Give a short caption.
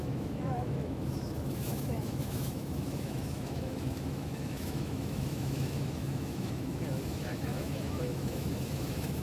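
Steady low hum of a supermarket produce aisle, with brief rustles of a thin plastic produce bag as scallions are handled.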